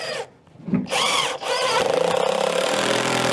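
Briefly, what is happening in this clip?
Cordless impact driver driving a self-drilling tek screw through a wooden window sub-jamb into steel angle iron: a few short spurts.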